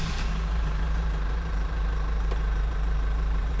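Car engine idling steadily, low and even, after a short whoosh at the very start.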